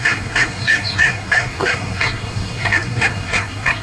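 Young ducks and chicks calling in a rapid stream of short peeps, several a second, over a steady low hum.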